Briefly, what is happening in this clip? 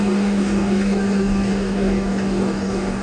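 Vacuum cleaner motor switched on.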